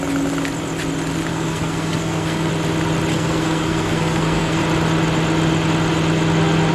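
Low, steady droning hum of a horror-film underscore, with a faint noisy wash over it.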